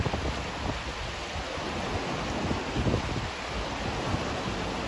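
Fast, shallow river rushing over rocks, a steady hiss of water, with gusts of wind buffeting the microphone.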